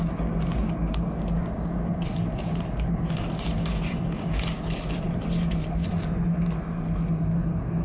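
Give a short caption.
Hands handling and counting polymer banknotes and a clear plastic binder pouch: irregular crinkles, flicks and clicks of the notes and plastic, over a steady low hum.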